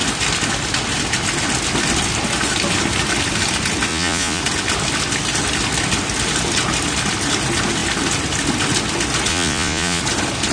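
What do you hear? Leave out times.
Rain falling on wet concrete pavement and into a shallow puddle: a steady hiss of many small drop hits.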